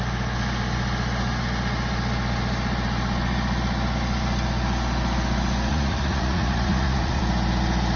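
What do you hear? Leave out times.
Diesel engine of an RK compact tractor with a front loader running steadily.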